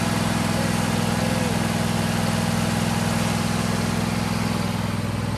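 John Deere LA120 lawn tractor engine running steadily.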